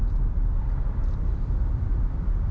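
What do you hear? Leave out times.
Car driving along a town street: steady low engine and road rumble.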